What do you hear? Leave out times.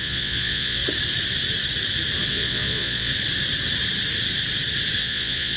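Insect chorus: a steady, high-pitched drone.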